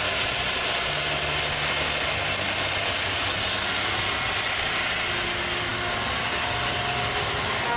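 Engine of a work barge running steadily: a loud, even hum with a dense hiss over it.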